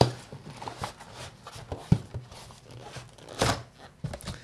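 Cardboard packaging being handled: an inner cardboard box slid out of a paperboard sleeve, with a few sharp taps and knocks and a longer scrape of cardboard on cardboard about three and a half seconds in.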